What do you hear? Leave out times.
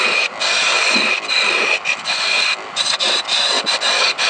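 Gouge cutting green wild cherry spinning on a wood lathe: a continuous scraping hiss of the cut, broken again and again by brief gaps.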